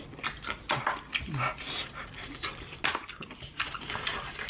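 Close-up eating sounds from two people on ghost pepper chicken wings: chewing and lip smacks with scattered sharp clicks, two louder ones about a second and about two and a half seconds in, over hissing breaths and sniffs from the burn of the ghost pepper sauce.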